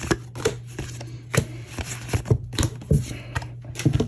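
Pokémon trading cards being flipped through by hand: a run of sharp, irregular card snaps and slides.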